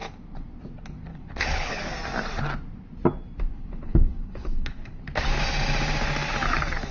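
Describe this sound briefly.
Cordless drill/driver spinning the long socket-head cap screws into the air impact's housing through a long hex-bit extension, in about eight short bursts. Its motor whine rises and falls with each burst, and there are a few small metallic clicks between them.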